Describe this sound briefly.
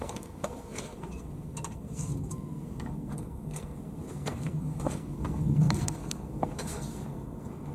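Scattered clicks, knocks and scrapes of a bar clamp and a wooden board being handled and set up on a sawhorse, over a low steady hum.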